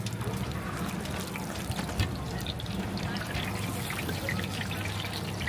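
Fresh-meat pies deep-frying in a wide wok of hot oil, the oil sizzling and crackling steadily, with a single knock about two seconds in.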